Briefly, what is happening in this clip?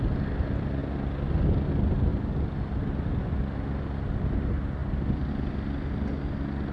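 Jet engines of a Boeing 787-8 (General Electric GEnx-1B) running at idle thrust as the airliner taxis and lines up on the runway: a steady low hum. Wind rumbles on the microphone.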